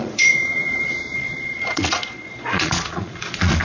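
A door shutting with a loud thud near the end, after a few lighter knocks and handling sounds. Earlier there is a steady high tone lasting about a second and a half.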